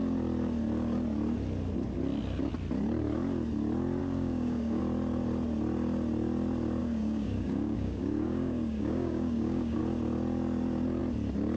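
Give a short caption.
Off-road vehicle engine running loud and continuously during trail riding. Its pitch rises and falls with the throttle through much of the ride.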